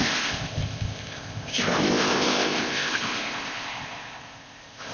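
Sea waves washing up on a shore: a surge about two seconds in that slowly dies away, and another coming in near the end.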